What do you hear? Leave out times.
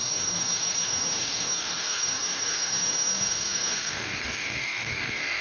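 Angle grinder with an abrasive disc running free at full speed with a steady high whine.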